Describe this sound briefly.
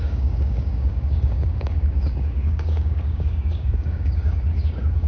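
Footsteps on a concrete sidewalk strewn with fallen cherry petals, over a steady low rumble on the microphone, with a few short bird chirps in the background.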